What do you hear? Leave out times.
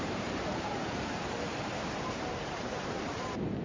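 Heavy surf breaking, with wind buffeting the microphone.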